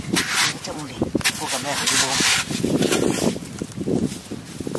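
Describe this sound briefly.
A hoe repeatedly chopping into and scraping through clay mud on a tidal flat, in irregular knocks and crumbling clods.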